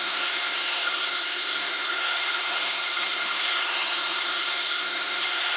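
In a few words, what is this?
CNC mill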